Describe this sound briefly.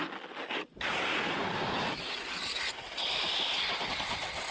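A snowboard ploughing through deep powder snow: a loud, steady rushing noise with a rapid crackle as snow sprays over the camera.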